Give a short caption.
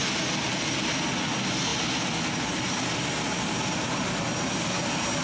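Airbus A319 jet engines running steadily as the airliner taxis on the runway: a dense, even rush with thin high whines over it.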